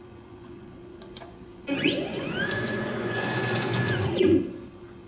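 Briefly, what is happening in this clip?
Motorized XY stage of a ColorScout A+ measuring table moving its carriage.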